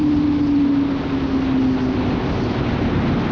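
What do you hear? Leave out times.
Kawasaki Z900's inline-four engine through an Akrapovic exhaust under hard acceleration at high road speed.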